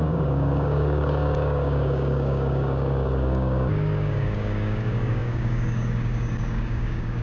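BMW E92 335i's N54 straight-six engine catching with a quick flare, then holding a steady, loud idle; its note drops slightly about three and a half seconds in.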